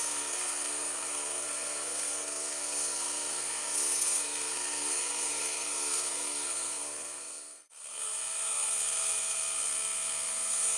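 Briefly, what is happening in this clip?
Taig lathe's spindle motor running under load while the tool takes a light cut, 1/100 inch per pass, into the chuck's jaws, with the CNC cross slide feeding slowly. A steady hum with several whining tones, and a high hiss from the cut that swells and fades.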